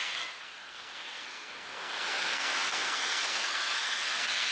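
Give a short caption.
Steam locomotive Flying Scotsman, an LNER A3 Pacific, venting steam with a loud, steady hiss from low at its front end, likely the cylinder drain cocks; the hiss breaks off briefly several times, at irregular intervals.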